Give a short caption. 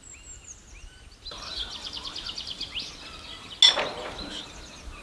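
Cutlery clinking and scraping on a metal serving tray and plates, with three sharp clinks, the first the loudest, over quiet songbird trills that come and go.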